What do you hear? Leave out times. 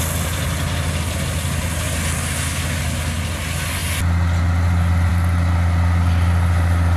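Fendt tractor's diesel engine running steadily as it pulls a Krone Comprima round baler-wrapper, with a deep, even hum.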